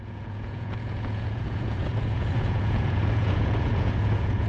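Harley-Davidson motorcycle engine running steadily at road speed, a low hum with wind and road noise over it, fading in over the first couple of seconds.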